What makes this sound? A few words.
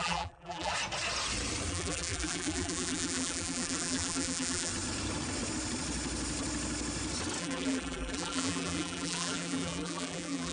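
car engine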